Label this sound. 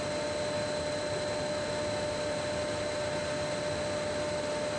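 background hum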